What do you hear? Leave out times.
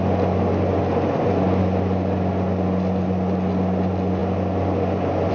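Cabin noise of a Saab 340B turboprop airliner climbing out after takeoff: the steady drone of its twin General Electric CT7 turboprop engines and propellers, with a deep, even propeller hum under a rushing airflow noise.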